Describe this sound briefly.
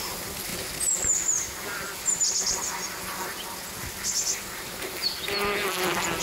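Bees buzzing faintly at flowering anise hyssop.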